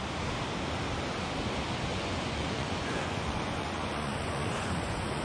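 Steady rush of water pouring over a dam's waterfall.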